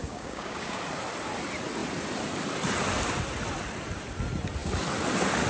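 Mediterranean surf washing and breaking around the legs in shallow water, with wind buffeting the microphone. The wash swells louder about three seconds in and again near the end.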